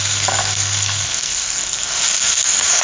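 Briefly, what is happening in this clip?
Chopped onions sizzling in hot oil in a metal kadhai, stirred and scraped with a metal slotted ladle.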